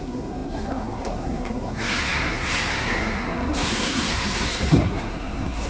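Osaka Metro 10 series subway train standing at the platform, its onboard equipment giving a steady electrical hum. Two loud bursts of compressed air hiss out in the middle, followed by a few low knocks.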